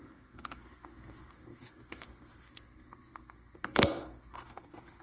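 Small cardboard product box being pried open by hand: faint scratches and taps of fingers and nails on the card, with one sharp snap of the card about four seconds in.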